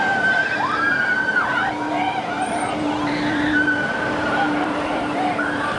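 Riders on a spinning amusement ride squealing and shrieking: several long high cries that rise, hold and fall, over a steady hum from the ride's machinery.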